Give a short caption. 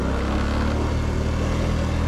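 Motorcycle engine running steadily while riding.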